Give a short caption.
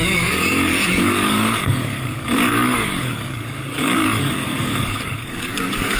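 Motocross bike engines revving up and down, growing louder and fading again several times as bikes pass.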